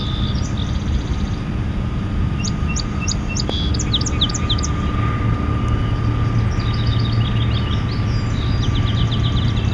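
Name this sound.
bird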